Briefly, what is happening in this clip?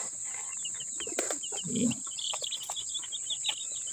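A boxful of Rhode Island Red and Barred Plymouth Rock chicks peeping continuously in many short high chirps, over a steady high insect trill.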